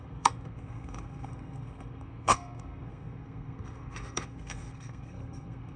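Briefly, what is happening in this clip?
Sharp plastic-and-metal clicks from a Sony MZ-S1 MiniDisc Walkman being handled.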